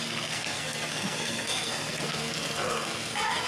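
Small waterfall running steadily over rocks into a garden pond.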